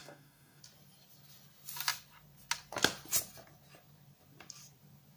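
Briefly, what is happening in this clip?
Light clicks and knocks of a set-top box and its power cable being handled and turned over in the hands.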